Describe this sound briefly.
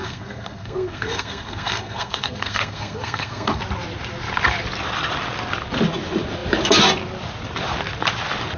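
Sharp metallic clicks and knocks of a steel military ammunition can's lid latch being handled.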